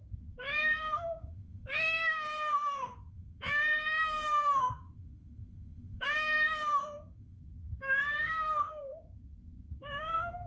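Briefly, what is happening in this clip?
Male cat in heat yowling a mating call to a female.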